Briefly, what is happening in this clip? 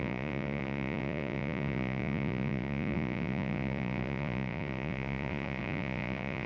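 Airbus A320's jet engines at taxi idle: a steady high whine over a low rumble, growing louder as the airliner rolls up toward the gate, heard through terminal glass.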